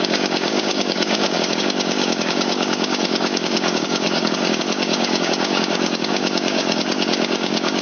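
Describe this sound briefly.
Makita DCS4301 two-stroke chainsaw idling steadily while warming up after a cold start.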